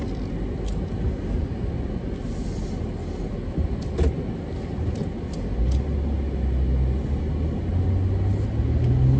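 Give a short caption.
Minivan engine and road noise heard from inside the cabin while driving.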